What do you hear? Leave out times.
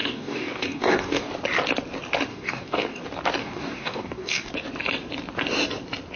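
Close-miked chewing of a mouthful of pan pizza crust: many short crisp crunches and wet mouth clicks, some louder bites now and then.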